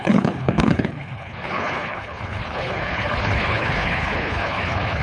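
Fireworks display: several sharp bangs of bursting shells in the first second or so, then a steady hiss of noise as the bursts fade.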